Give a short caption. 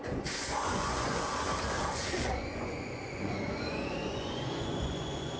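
Mazak CNC lathe starting its spindle.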